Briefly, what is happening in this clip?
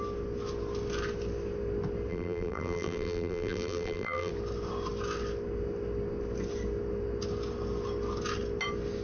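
A small scoop clinking and scraping against a bowl and a glass canning jar as rolled oats are scooped in, in scattered irregular clinks.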